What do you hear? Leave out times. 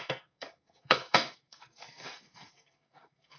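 Trading-card boxes and cards being handled on a counter.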